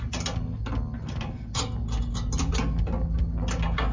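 Metal clicks of a 13 mm spanner tightening the intake manifold nuts on a VW aircooled engine, irregular and in short runs.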